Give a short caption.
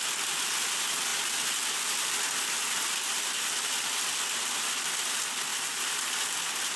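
Heavy rain pouring down steadily onto a paved driveway and trees, an even hiss throughout.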